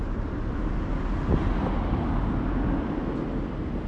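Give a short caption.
Street ambience of road traffic.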